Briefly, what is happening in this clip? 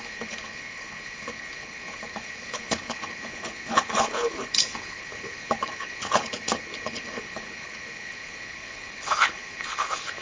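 Plastic Lego Bionicle pieces clicking and snapping as they are handled and pressed together onto the figure: scattered sharp clicks, some in quick clusters, over a faint steady high whine.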